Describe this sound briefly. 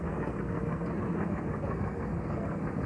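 Tractor engine running steadily, a continuous drone that holds its level throughout.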